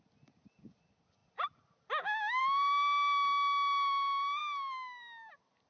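Hunter's Specialties Triple Dog Pounder coyote howler call blown by mouth, giving a soft, subtle howl imitating a coyote: a brief rising yip, then one long howl that rises, holds steady, and falls off at the end.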